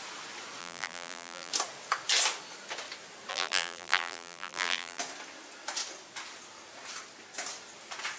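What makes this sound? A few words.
footsteps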